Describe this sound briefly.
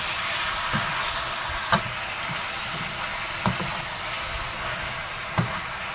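Pork belly cubes sizzling in a wok with soy sauce, stir-fried with a metal wok spatula that scrapes and clicks against the pan now and then.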